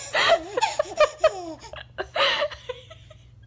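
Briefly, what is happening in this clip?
A baby laughing.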